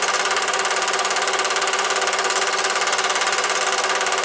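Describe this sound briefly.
Cine film projector running steadily: an unbroken mechanical whir from the projector's motor and film transport, which is all there is to hear on this silent home movie.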